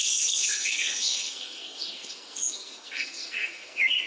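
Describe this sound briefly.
Birdsong: several birds chirping and trilling in quick, high phrases.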